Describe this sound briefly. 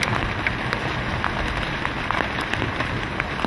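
Rain falling: a steady hiss with irregular, sharp drips tapping on hard surfaces.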